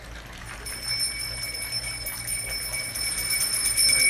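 A temple hand bell rung rapidly and without pause, its high ringing starting about a second in and growing louder.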